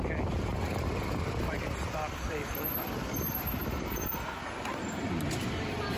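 Low, steady rumble of wind buffeting the microphone of a moving camera, with people talking nearby in snatches.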